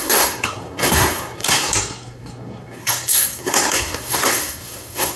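Kitchen utensils being handled on a countertop: a series of irregular sharp clicks and clinks.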